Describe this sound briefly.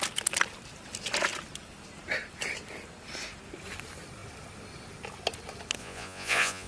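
Scattered short crackles, clicks and knocks over a steady low hiss, around a large steel pot of fish curry steaming over a wood fire.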